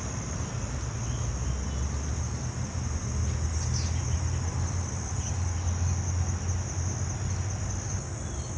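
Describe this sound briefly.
Steady high-pitched chorus of insects buzzing continuously, its level stepping up and down a few times, over a low rumble.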